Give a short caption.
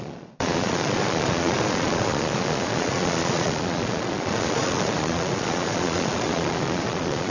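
Very large ocean waves breaking: a steady rushing surf noise.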